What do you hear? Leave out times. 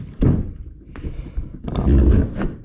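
Handling noise: a string of knocks and thunks from gear being moved about.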